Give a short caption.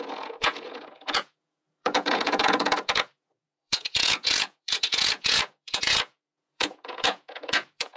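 Small magnetic balls clicking sharply as they snap together one strip at a time. There are stretches of dense rattling clatter as rows are laid and pressed into the slab.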